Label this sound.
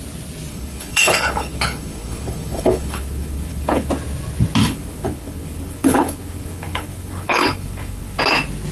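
wok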